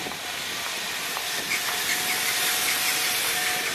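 City street ambience: a steady hum of traffic with a faint high tone running through it, and a few faint short chirps in the middle.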